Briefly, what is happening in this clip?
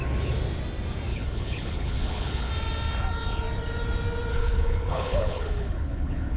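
Racing quadcopter with T-Motor 2208 brushless motors and HQ5045 bullnose props in flight, its motor-and-prop whine rising and falling in pitch with the throttle.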